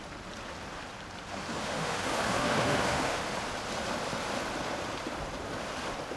淡水海關碼頭, Tamsui Dist., New Taipei City - At the quayside
At the quayside, Tide
Binaural recordings
Sony PCM D50 + Soundman OKM II
Tamsui District, New Taipei City, Taiwan